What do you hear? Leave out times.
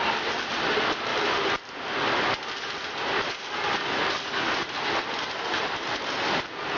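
Many pennies rolling round a polished coin-spinner funnel at once, making a dense, steady rattle that dips briefly a few times.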